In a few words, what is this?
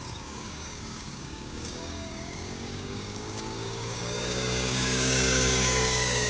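motor scooter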